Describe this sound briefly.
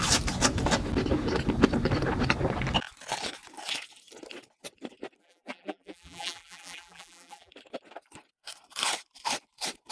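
Close-miked crunching and chewing of red crumb-coated fried food, bites and chews overlapping densely over a low background hum.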